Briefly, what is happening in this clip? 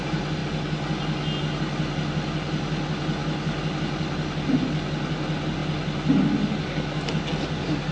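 Car engine idling.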